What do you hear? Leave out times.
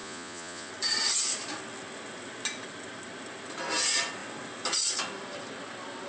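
Eggs frying on a steel flat-top griddle, a steady sizzle. After a sudden cut, metal spatulas scrape and chop scrambled eggs against the steel plate in loud, repeated strokes.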